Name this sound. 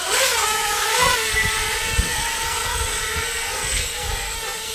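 quadcopter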